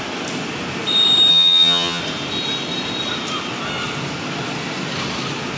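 Outdoor street ambience: a steady background of noise with faint, distant children's shouts. About half a second in, a brief high, steady tone rises above it for under a second, then comes back more faintly.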